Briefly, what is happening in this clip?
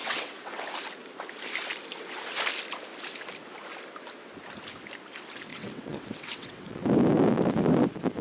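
Ocean surf washing on a beach as a steady noisy hiss.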